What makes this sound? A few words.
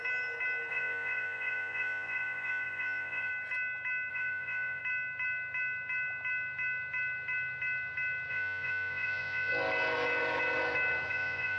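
train horn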